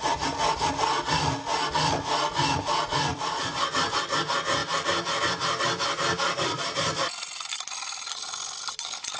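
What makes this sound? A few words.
metal file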